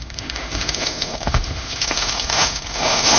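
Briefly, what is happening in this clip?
Diamond painting canvas and its plastic cover film crinkling and rustling as it is handled and pulled over.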